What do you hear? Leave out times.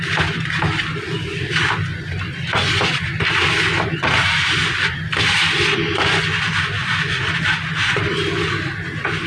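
Hands rubbing and folding a rope of pulled sugar syrup through loose flour mixture in a ceramic tray. Soft rustling and scraping, broken by scattered sharp clicks, over a steady low hum.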